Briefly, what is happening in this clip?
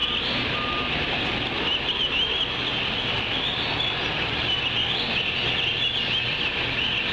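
Birds chirping steadily in a dense, high chorus.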